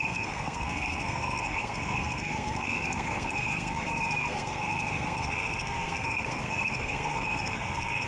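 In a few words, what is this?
fishing reel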